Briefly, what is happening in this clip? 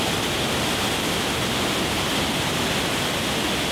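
Waterfall plunging into a rock pool.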